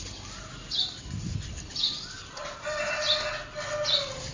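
A rooster crowing once, one long held call starting a little past halfway, over a small bird's high chirps repeating about once a second.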